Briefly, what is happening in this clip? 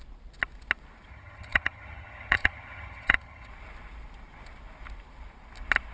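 Cyclocross bike rolling down a rough gravel trail, the bike and its handlebar-mounted camera rattling and clattering over the bumps.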